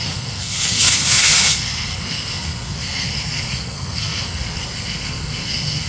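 Domestic cat giving a defensive warning hiss at an opossum: one loud hiss in two quick bursts about half a second in. A steady, pulsing high chirring continues underneath.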